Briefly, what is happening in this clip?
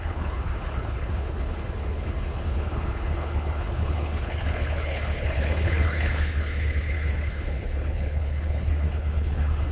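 Steady low rumble of car and truck engines and road noise from a slow-moving line of vehicles.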